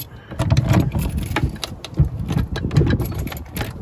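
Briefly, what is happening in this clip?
A wooden cabin door's metal lock being turned by its knob, giving irregular metallic clicks and rattles as it catches on the head of a screw fitted as a makeshift latch stop.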